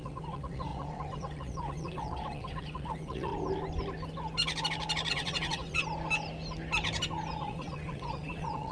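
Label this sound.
gamebird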